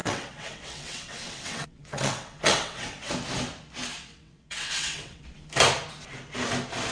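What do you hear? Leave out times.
Cordless drill-driver running in short bursts as it backs out screws from a dishwasher's door panel, mixed with knocks and rattles of the door and tool.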